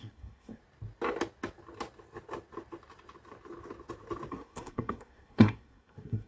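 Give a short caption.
Plastic blender base being handled, closed up, turned over and set down on a table: scattered clicks, knocks and dull thumps of the plastic housing.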